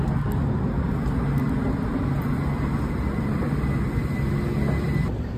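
Steady street noise with a low hum, like traffic, picked up while walking; it changes and drops a little about five seconds in.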